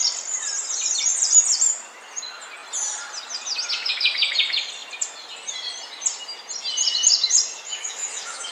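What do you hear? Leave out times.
Songbirds singing in short, rapid trilled phrases, one after another, over a faint steady hiss.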